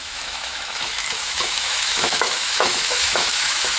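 Chopped onions sizzling in hot oil in a kadhai while a spatula stirs them and scrapes the pan. The sizzle grows louder about a second in, and from about two seconds in the spatula strokes come every half second or so.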